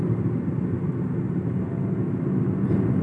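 Steady low road and engine rumble of a moving car, heard from inside the car.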